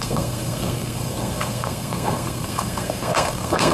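Small ticks and clicks of hands working at the paper twist ties on a toy package, with two louder clicks a little after three seconds in and near the end.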